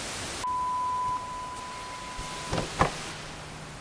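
Television static hiss with a steady high beep tone, like a test-tone bleep, lasting about two seconds, followed by two short clicks near the end as the hiss dies away.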